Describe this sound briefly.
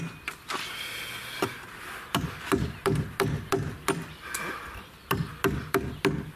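A light wooden mallet striking the wooden handle of a Stryi carving gouge, driving the blade into a timber beam.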